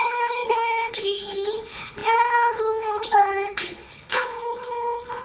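A young girl singing a Carnatic piece in raga Sankarabharanam, unaccompanied, holding notes and bending between them. Her hand strikes out the tala about once a second.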